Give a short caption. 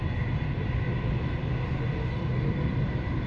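Dubai Metro train running at speed, heard from inside the carriage: a steady low rumble with a constant high whine.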